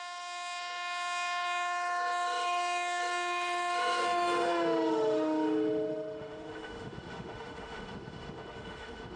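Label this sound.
train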